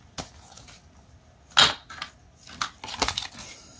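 Paper bills and binder pages being handled: faint paper rustles and small clicks, one sharp snap a little under two seconds in, and a short burst of page rustling near the end.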